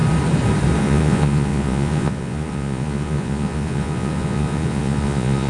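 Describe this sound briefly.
Steady drone of an ATR 72-200's Pratt & Whitney PW124B turboprop engines and propellers heard inside the passenger cabin during the approach, with a few faint steady whines above the low hum.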